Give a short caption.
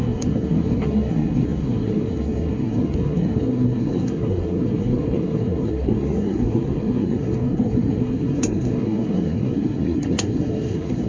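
Steady low drone of a passenger jet's engines and rushing air, heard from inside the cabin.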